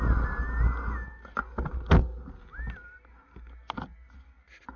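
Mountain bike slowing to a stop on a dirt trail: the rolling and wind noise fades out, with a wavering high squeal for the first second or so and a short rising-and-falling squeal near the middle. A few sharp knocks and clicks come through, the loudest about two seconds in.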